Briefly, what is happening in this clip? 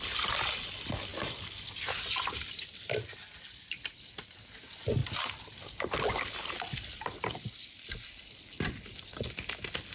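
A giant water-soaked block of reformed gym chalk being broken apart and crumbled by hand: continuous crunching and crackling, with a few louder sharp snaps as pieces break off.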